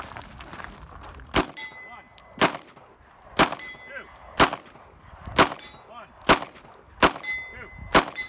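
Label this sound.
gunfire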